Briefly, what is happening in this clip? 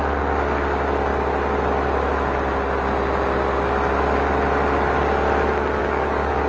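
Paramotor engine and propeller running steadily in flight, the engine note drifting slightly up and down with the throttle, over a deep low rumble.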